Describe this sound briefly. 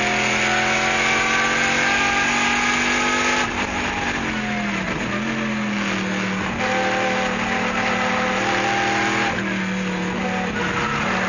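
Firebird race car's V8 engine heard from inside the cockpit at racing speed. The revs climb and fall repeatedly through gear changes.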